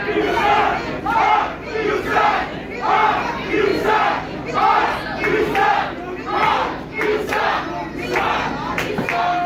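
Wrestling crowd chanting in unison, a steady rhythm of shouted syllables about twice a second, with a few sharp knocks near the end.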